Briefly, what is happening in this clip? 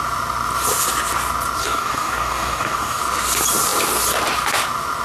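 Black paper inner sleeve rustling and scuffing as a vinyl LP is handled and slid out of it.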